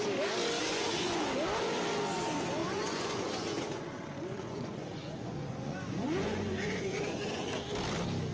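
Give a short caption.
A group of motorcycles riding past and revving, their engines rising and falling in pitch over one another.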